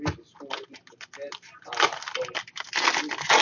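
Foil wrapper of a baseball card pack being torn open and crinkled by hand: a few light clicks and rustles at first, then dense crackling of the foil from about one and a half seconds in, loudest near the end.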